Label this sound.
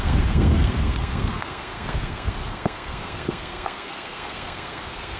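wind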